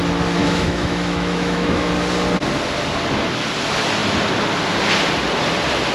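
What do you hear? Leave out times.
Outboard motor running at speed, driving a small open fishing boat, with the rush of wake water and wind on the microphone.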